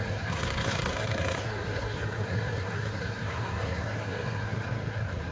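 New Holland 3037 tractor's diesel engine running steadily while the tractor creeps forward with its tipping trolley raised, dumping its load. A brief rush of hiss lasting about a second comes early in the sound.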